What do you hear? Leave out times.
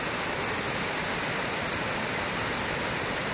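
Barron Falls in full flood: a steady, loud rush of floodwater pouring down the gorge, an even wash of noise without a break.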